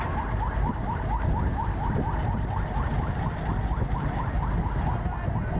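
A siren-like alarm sounding continuously as a rapid train of short rising chirps, about four or five a second, over a steady low rumble.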